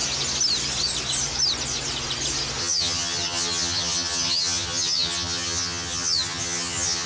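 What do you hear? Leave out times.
A flock of white-eyes (pleci) chirping without a break: a dense chatter of high, thin, falling notes.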